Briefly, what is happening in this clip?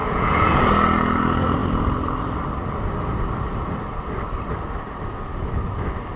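Road and wind noise of a bicycle moving along a roadside.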